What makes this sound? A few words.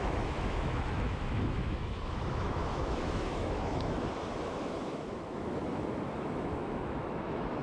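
surf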